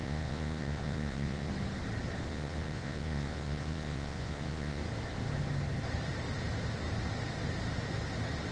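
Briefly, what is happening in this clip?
Scania K230UB city bus's rear-mounted five-cylinder diesel idling steadily while the bus stands still, heard from inside the passenger cabin. A faint steady high whine sits over the low engine hum.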